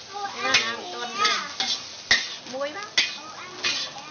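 A metal spatula strikes and scrapes a pan of frying mee kantaing (flat rice noodles with egg), with about five sharp clanks over a steady sizzle.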